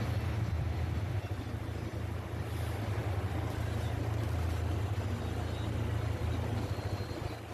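A vehicle's engine running steadily at low speed as it creeps along behind a bear: a steady low hum with road and wind noise over it. It eases off slightly near the end.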